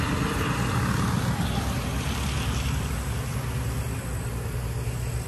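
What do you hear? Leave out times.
Steady low hum of a mass of honeybees around an opened hive, easing slowly.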